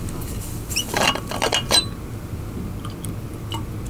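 A steel water bottle being picked up and its cap worked open: a quick run of small clicks and scrapes about a second in, then a few faint ticks.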